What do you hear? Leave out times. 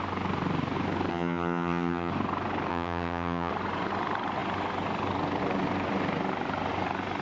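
AgustaWestland AW139 helicopter flying low and close, its five-blade main rotor and twin turboshaft engines making a loud, steady sound with a steady high whine on top.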